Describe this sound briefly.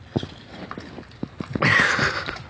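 Dog chewing crunchy food: scattered wet clicks and smacks.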